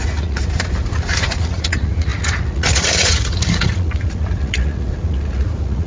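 Sipping a drink through a straw from a plastic cup: faint clicks and rustles of the cup being handled, with a short slurp about two and a half seconds in, over a low steady hum.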